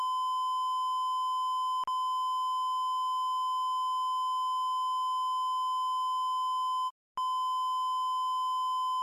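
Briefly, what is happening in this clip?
Loud, steady, pure high beep: the broadcast test tone of a 'technical difficulties, please stand by' card.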